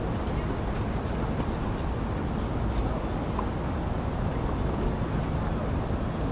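Outdoor ambience: a steady, high-pitched insect drone with a low rumble of wind on the microphone.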